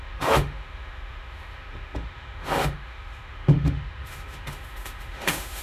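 Hands handling a sealed cardboard card box: three brief scraping rustles, roughly two to three seconds apart, with a soft knock between the second and third.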